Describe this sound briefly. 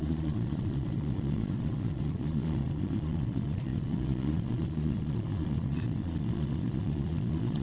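Steady cabin drone of a Boeing 777-300ER in descent, heard from a window seat over the wing: airflow and engine noise, strongest low down.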